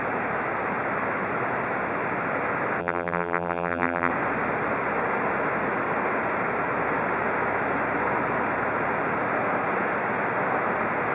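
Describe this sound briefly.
A Boeing 737's twin turbofan engines run at low taxi thrust as the jet rolls slowly onto its stand.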